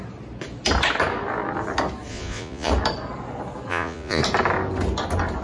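A run of hard knocks and clacks in four short clusters, about a second or two apart.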